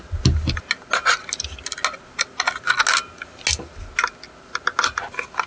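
Irregular sharp plastic clicks and taps from the opened plastic housing and circuit board of a pocket fetal Doppler being handled and pried apart.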